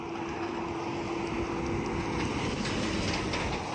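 Heavy container truck driving past close by, its engine and tyre noise growing louder as it draws near, with a steady low engine drone. Clicking and rattling come in during the second half as it passes alongside.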